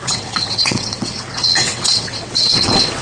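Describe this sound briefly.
A dachshund and a beagle play-wrestling on a leather sofa: irregular scuffling and rubbing against the upholstery, mixed with short dog whimpers and snuffles.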